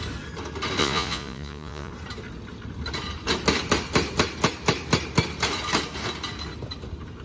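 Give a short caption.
An engine runs steadily under repeated knocks and clinks of stone and metal.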